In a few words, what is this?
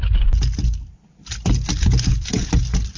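fishing lure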